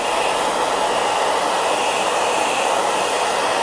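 Electric hair dryer blowing steadily, an even rush of air, as it dries the freshly wetted latex palm of a goalkeeper glove.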